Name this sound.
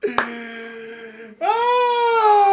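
laughter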